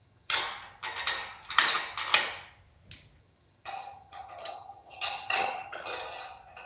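Metal hand tools and steel bolts clinking and rattling in a string of short knocks, several with a brief metallic ring, as a wrench is worked on front suspension hardware.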